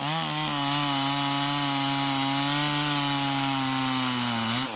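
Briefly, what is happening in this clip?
Large two-stroke Stihl MS 440-pattern chainsaw, built from a Farmertech/Huztl kit, cutting through a big hardwood log. Its revs dip and recover over and over as the chain bites.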